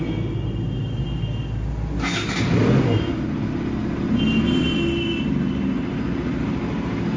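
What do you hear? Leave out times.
Bajaj Pulsar RS 200 motorcycle engine being started after standing unused for many days.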